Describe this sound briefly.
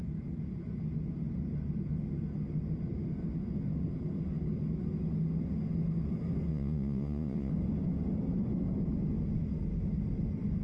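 Cabin noise inside a taxiing Boeing 737-700: a steady low rumble from its CFM56-7B engines at taxi power.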